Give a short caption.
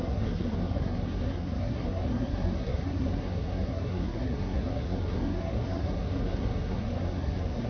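Robinson R22 helicopter in flight, heard from inside the cockpit: the steady, low drone of its piston engine and rotor system.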